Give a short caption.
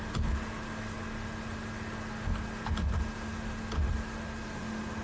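Computer mouse and keyboard clicks: a handful of separate, irregular clicks, each with a dull thud, over a steady low hum.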